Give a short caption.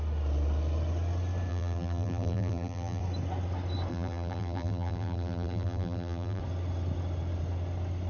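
Caterpillar D6D crawler bulldozer's six-cylinder diesel engine running under the operator's control as the dozer moves over the dirt.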